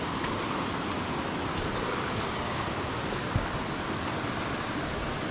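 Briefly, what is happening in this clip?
Steady rushing of a rocky stream's flowing water.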